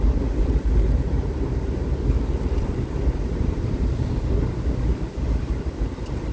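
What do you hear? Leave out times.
Low rumble of a car's engine and tyres heard from inside the cabin while driving on a city street.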